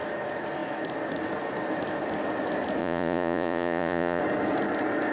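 G scale model diesel locomotive running past with a steady whir of motor and gears and light clicking of wheels over the track, growing louder as it draws near.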